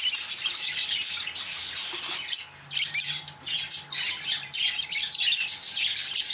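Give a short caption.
A flock of budgerigars chattering: a dense, continuous stream of short high chirping calls from several birds at once, thinning briefly a few times.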